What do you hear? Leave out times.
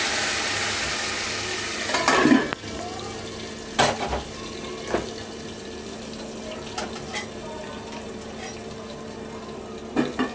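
Hot tadka of oil, dried red chillies, cumin and asafoetida sizzling loudly as it is poured into a pot of kadhi.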